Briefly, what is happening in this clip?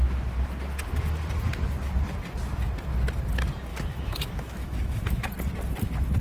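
Footsteps walking up stone steps and across brick paving, heard over a low rumble on the phone's microphone.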